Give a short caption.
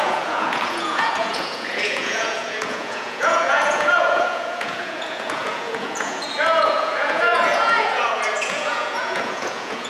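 Voices calling out in an echoing gym over a basketball being dribbled on a hardwood floor, the bounces coming as short knocks among the voices.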